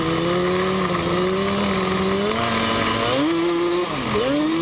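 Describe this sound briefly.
Yamaha Banshee's 350 cc twin-cylinder two-stroke engine heard from a camera mounted on the quad while riding: it revs up and drops back again and again as the rider shifts through the gears.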